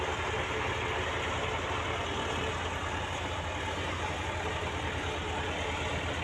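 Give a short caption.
Diesel engine of an old Russian farm tractor running steadily at low revs, an even rapid chug with no change in speed.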